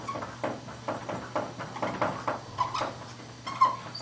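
Marker squeaking and tapping on a whiteboard as numbers are written in quick short strokes, with a few sharper squeaks around three and four seconds in. A steady low hum runs underneath.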